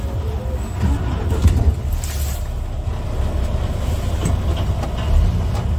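Scania R tractor unit driving, heard from inside the cab: a steady low diesel drone with road noise. A few short light knocks and rattles come through, the sharpest about two seconds in.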